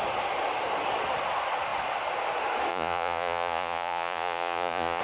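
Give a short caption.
Passenger train rolling slowly along the track, heard from an open carriage window.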